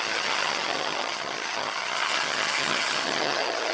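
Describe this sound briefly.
Compact SUV wading through deep water: a steady rushing and splashing of water pushed aside by the body and wheels, with the engine running underneath.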